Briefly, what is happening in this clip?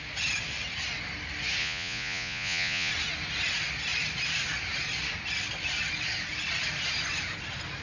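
A flock of feral parrots squawking as it flies overhead, with many harsh, short calls overlapping throughout.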